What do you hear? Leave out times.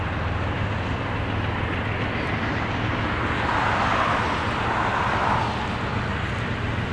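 GE B23-7 and EMD GP9 diesel locomotives approaching, their low engine rumble growing steadily louder.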